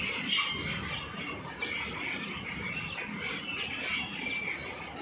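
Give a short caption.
Small birds chirping: many short, overlapping calls over a low steady background rumble.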